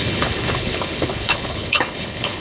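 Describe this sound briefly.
Shallots, tomatoes and lemongrass sizzling in an aluminium camping pot on a gas camp stove, stirred with a wooden spoon that clicks and scrapes against the pot again and again over a steady frying hiss.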